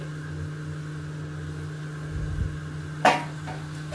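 A steady mechanical hum, with a sharp metallic clatter about three seconds in and a lighter knock near the end as the aluminium steamer pot and its lid are handled.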